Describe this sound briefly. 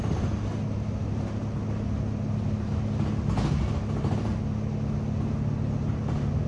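Single-deck bus engine and drivetrain heard from inside the passenger saloon while it drives, a steady low drone with scattered rattles and knocks from the body.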